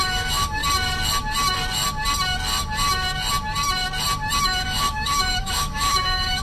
Old plastic ventilator squeaking in a window
An old plastic ventilator ist being opened and closed. You hear the blades spinning from the incoming air.
Recorded in Genoa, Italy.
vent, recording, weird, ventilator, fieldrecording, field-recording, air-conditioning, blowing, noise, conditioning, ventilation, squeeking, squeaking, field, blow, air, fan, wind